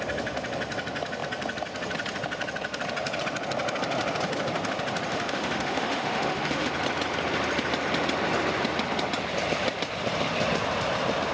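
Miniature railway train running, with a rapid, regular clicking beat over a steady rushing noise.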